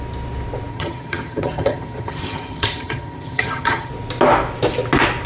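Small clicks and knocks of hands handling the wiring and parts of an opened electrosurgical unit on a workbench, with two louder knocks about four and four and a half seconds in. A faint steady hum and a thin steady tone run underneath.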